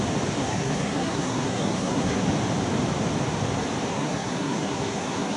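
Steady outdoor noise of wind on the microphone, a fluctuating low rumble under an even hiss.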